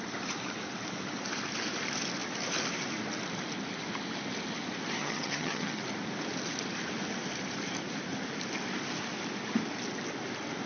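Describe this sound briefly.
Steady wash of inlet water, small waves lapping and splashing against the rock jetty, with no voice.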